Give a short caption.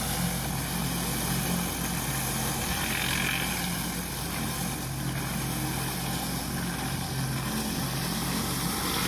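Pressure washer running steadily while a surface cleaner is pushed over concrete: a constant engine hum under the hiss of its spinning spray bar blasting the surface.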